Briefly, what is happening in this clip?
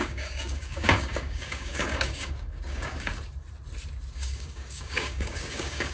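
Soft, scattered rustling and handling sounds of a paper sheet being turned over, with small crinkles and light taps, over a low steady hum.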